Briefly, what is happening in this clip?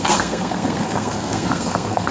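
A pot of coconut-milk curry boiling hard, with a steady bubbling and popping throughout.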